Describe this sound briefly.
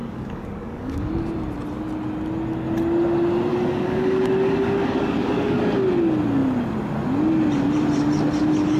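A road vehicle accelerating.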